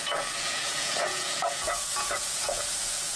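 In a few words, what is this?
frying pan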